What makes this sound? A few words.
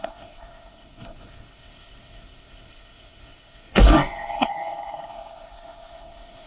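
shotgun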